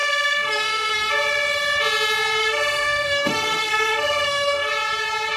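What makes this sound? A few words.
siren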